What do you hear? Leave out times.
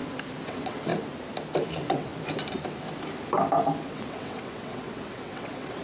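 Scattered small metallic clicks and clinks from hands and a screwdriver working at the needle area of an industrial sewing machine.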